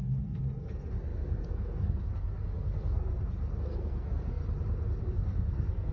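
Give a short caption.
Steady low rumble aboard a fishing boat at sea, with a few faint knocks and clicks.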